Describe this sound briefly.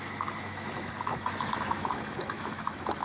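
A van's engine running as it drives away on a snowy road.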